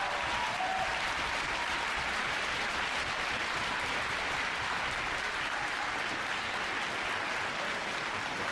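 Large audience in a concert hall applauding steadily, slowly easing off a little.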